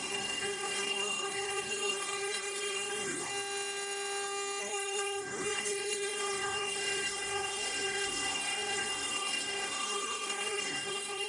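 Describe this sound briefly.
CNC-1218 router's high-speed spindle engraving a stone slab under a water coolant jet: a steady high whine with several overtones over a constant grinding hiss.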